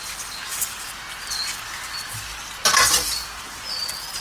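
Dogs at feeding time: about three seconds in, one short, sharp, loud noise, with a few faint, short, high chirps around it.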